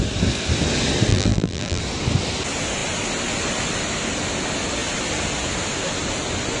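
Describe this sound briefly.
Typhoon-force wind gusting hard with heavy rain, buffeting the microphone in loud surges.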